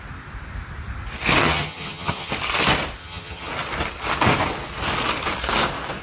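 A long knife slicing through the dry palm-leaf thatch at the edge of a roof, a sharp rustling cut about every one and a half seconds, starting about one and a half seconds in.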